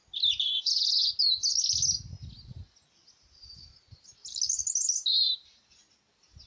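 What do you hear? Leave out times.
European robin singing.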